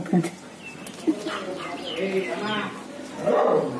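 A single short, loud bark about three and a half seconds in, after faint voices in the background.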